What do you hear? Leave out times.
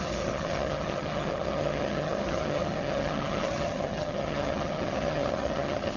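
Broad-gauge freight train of ore wagons rolling past in a steady rumble.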